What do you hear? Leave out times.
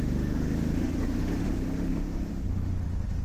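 KTM 950's V-twin engine on the move.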